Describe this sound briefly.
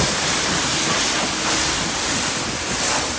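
High-pressure car-wash wand spraying wax solution onto a car's glass and body panels.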